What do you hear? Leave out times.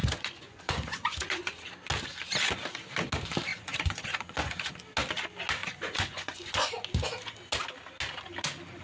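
Fibrous husk being cut, pried and torn off a sprouted coconut.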